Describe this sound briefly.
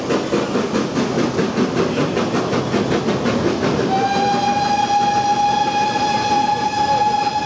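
GWR Prairie 2-6-2T steam tank locomotive No. 5521 pulling away, its exhaust beats quickening as it gathers speed.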